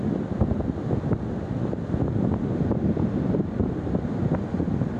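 Wind buffeting the microphone in steady, uneven gusts, a loud low rumble.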